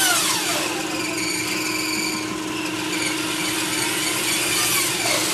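Electric meat band saw running with a steady hum while its blade cuts lengthwise through a beef foot. The cutting noise is high-pitched and hissing and rises and falls as the foot is fed through. The bone is very hard to cut.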